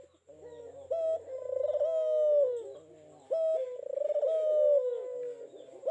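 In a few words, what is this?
dove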